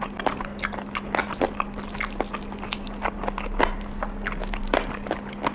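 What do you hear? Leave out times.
Close-miked eating of spicy chicken curry and rice by hand: biting and chewing with many sharp mouth clicks and smacks, and a low steady hum underneath.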